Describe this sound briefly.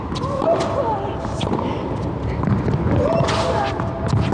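Tennis rally in an indoor arena: a serve.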